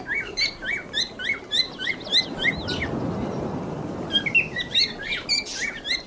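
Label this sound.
parrot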